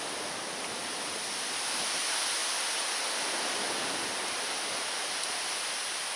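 Strong wind blowing steadily: an even, rushing hiss with no separate events, swelling slightly about one and a half seconds in.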